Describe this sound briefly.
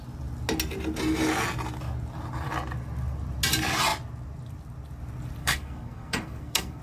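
A spatula scraping and stirring an egg-and-sausage scramble in a cast-iron skillet, in many short, irregular strokes over a steady low hum.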